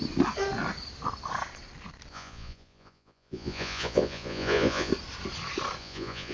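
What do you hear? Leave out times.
A French Bulldog's breathing and grunting noises mixed with the scrape and bump of a large bowl it carries in its mouth and pushes over grass, in short irregular bursts.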